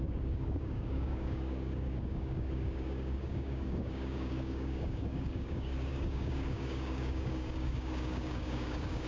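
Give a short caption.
Motor of a long wooden river boat running steadily at speed, with the rush of wind and water along the hull.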